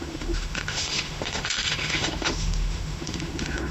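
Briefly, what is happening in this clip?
Glossy catalogue pages being turned by hand: faint paper rustles and soft flicks.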